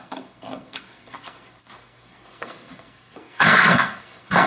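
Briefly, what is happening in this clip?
Wood screw being turned by hand with a screwdriver, fastening a plastic electrical box to a wooden joist: a run of short, irregular creaks and clicks as the screw bites into the wood.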